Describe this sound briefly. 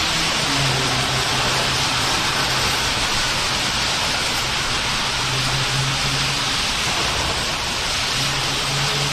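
A huge flock of birds wheeling over roost trees, their massed calls merging into a dense, steady hiss.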